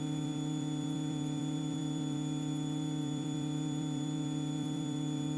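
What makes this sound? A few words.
aircraft engine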